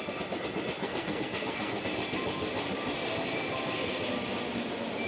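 Yellow electric multiple-unit train (set B19 of the Okayama depot) pulling into the platform and slowing, its wheels clattering over the rail joints with a steady rolling rumble.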